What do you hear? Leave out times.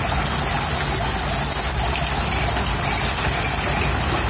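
Steady trickle of water running over a small stone garden waterfall.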